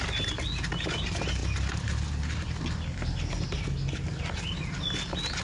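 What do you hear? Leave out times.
Newborn rabbit kits scrabbling against a plastic tub and against their mother as they jostle to nurse, in a scatter of small clicks and scuffs, with brief high chirps now and then over a steady low rumble.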